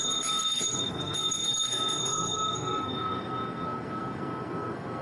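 Altar (sanctus) bell rung at the consecration of the bread, right after the words of institution. It is a bright bell, jangled with quick strikes for about two and a half seconds. Its higher notes then die away while one lower note keeps ringing.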